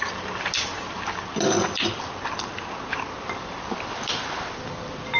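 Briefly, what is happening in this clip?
Metal fork and spoon clinking and scraping against a pasta bowl as spaghetti is twirled and eaten.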